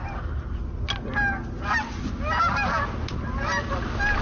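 A flock of geese calling in flight: many short honks overlapping one another, coming thick and fast.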